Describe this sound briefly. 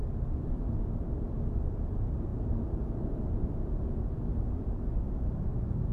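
Steady low rumbling noise, like a deep ambient drone, with faint held tones in it and no breaks.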